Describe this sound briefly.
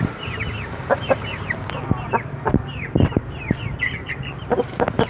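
Chickens clucking in a coop, with many short, sharp clicks scattered throughout.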